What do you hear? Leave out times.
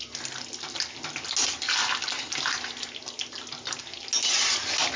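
Steel spatula scraping and clinking against a steel kadhai as a potato-chicken curry is stirred, in irregular strokes. Under it, the curry simmers down to reduce its liquid.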